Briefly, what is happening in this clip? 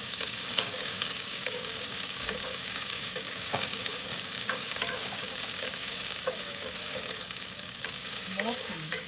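Sliced red onion sizzling in hot oil in a cast-iron skillet, stirred with a wooden spoon, with occasional light clicks of the spoon against the pan.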